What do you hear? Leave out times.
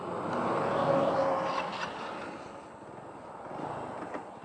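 A fire truck driving past on the road.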